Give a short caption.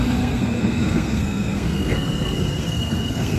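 R160 subway train running along the station track: a steady low rumble of wheels on rail with a high-pitched wheel squeal on top.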